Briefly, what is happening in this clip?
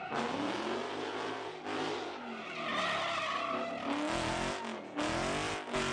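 Car engines revving hard, their pitch rising and falling again and again, with tyres squealing and skidding as the cars slide around the pit.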